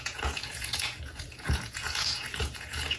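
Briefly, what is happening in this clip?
A cat chewing a raw duck foot.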